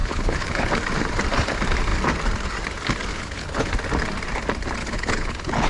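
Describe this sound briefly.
Electric mountain bike ridden over rough, wet trail: irregular knocks and rattles from the bike over a steady low rumble.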